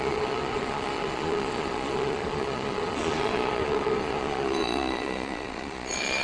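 Feed grinder-mixer machine running: a steady mechanical hum and rumble with a constant mid-pitched tone, easing off somewhat in the last couple of seconds.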